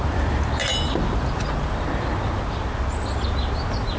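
A small metallic clink a little under a second in, with a lighter click just after, as a stripped wire end is worked under the screw terminal of a car-fuse holder. A steady low outdoor rumble runs underneath.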